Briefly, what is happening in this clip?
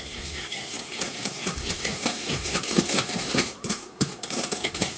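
Hand whisk beating eggs and sugar in a glass bowl: fast, irregular clicking and scraping of the whisk against the glass.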